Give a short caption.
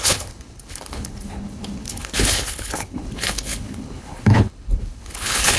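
Crisp rustling and crinkling of chopped cabbage leaves as they are handled and pushed by hand into a glass bowl, in irregular bursts.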